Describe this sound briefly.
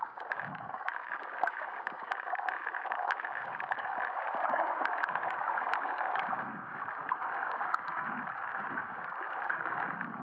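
Underwater ambience over a coral reef, picked up by a camera in a waterproof housing. A steady water hiss is dotted with many fine clicks, and there are some low gurgles in the later part.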